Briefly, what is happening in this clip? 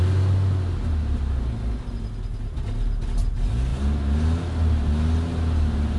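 Suzuki Samurai's 1.3-litre four-cylinder engine running on a freshly fitted Toyota Corolla carburetor, heard from inside the cab. The revs rise and fall several times, with the tank nearly out of gas.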